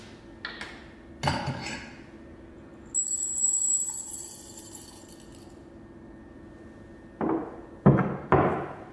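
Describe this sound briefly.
Glass and metal coffee gear handled in an echoing kitchen: a series of separate knocks and clinks.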